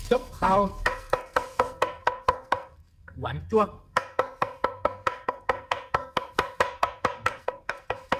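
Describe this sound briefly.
Steel cleaver mincing raw beef on a thick round wooden chopping block for laab.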